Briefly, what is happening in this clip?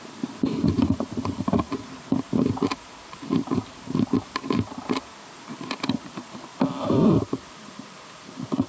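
Crinkling and crackling of a plastic bag handled by hands scooping steamed rice out of it, in irregular bursts of short crackles.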